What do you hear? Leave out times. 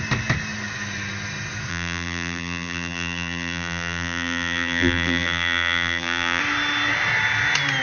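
Electric blender motor running with a steady whine, held down with a small grinder cup fitted.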